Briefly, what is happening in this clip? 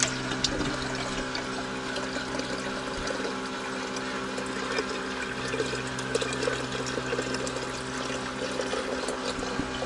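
Water running into a kettle as it is filled, with a steady hum under the flow.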